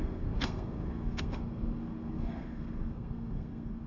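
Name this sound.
engine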